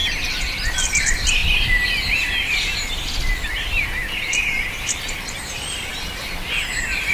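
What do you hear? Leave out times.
Many small birds chirping and chattering throughout.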